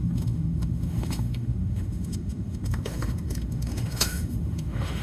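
Steady rain heard from indoors through a closed window, a low even wash of noise with scattered light clicks and one sharper click a little under four and a half seconds in.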